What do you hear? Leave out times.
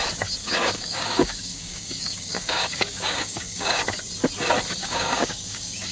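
Japanese hand plane shaving the top of a ginkgo slab.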